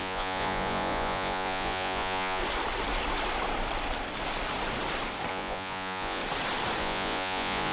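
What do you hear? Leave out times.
Sea waves washing onto a beach.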